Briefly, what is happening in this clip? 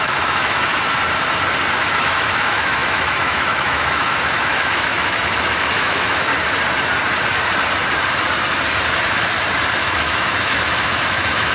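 Rice threshing machine running steadily, its small single-cylinder engine driving the threshing drum: an even engine drone with a higher steady whine over it.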